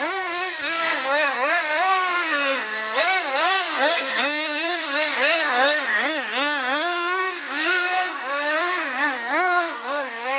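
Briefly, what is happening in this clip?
Traxxas Revo's 2.5 cc two-stroke nitro engine revving up and down with quick, repeated blips of throttle.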